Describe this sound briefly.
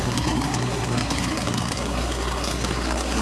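Steady electrical hum of several low tones with hiss, from the microphone and sound-system chain.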